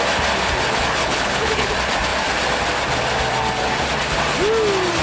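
Spinning firework wheel (a ground-mounted pyrotechnic sun wheel) throwing off sparks, giving a loud, steady hiss.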